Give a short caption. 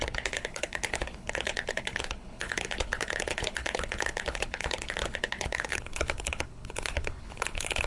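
Steady, fast typing on a Keychron Q6 mechanical keyboard, many quick clacks in an uneven rhythm.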